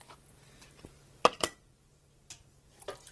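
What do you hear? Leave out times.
Beef gravy poured through a plastic canning funnel into a glass jar, with soft pouring and dripping.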